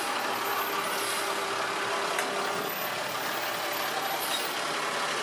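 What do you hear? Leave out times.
Small automated side-loader garbage truck working: its diesel engine running with a steady hydraulic whine as the arm lifts and empties carts.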